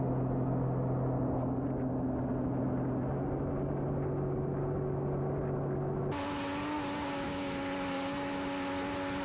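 Sea-Doo jet ski engine running at a steady cruising speed, a constant low hum. About six seconds in the sound changes abruptly to a louder rush of wind and water noise over a higher, steady engine whine.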